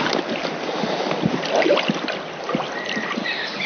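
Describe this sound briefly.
River water running and lapping.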